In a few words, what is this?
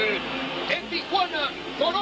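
commentator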